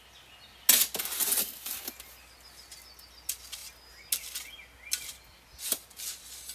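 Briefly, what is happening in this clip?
Outdoor ambience of small birds chirping.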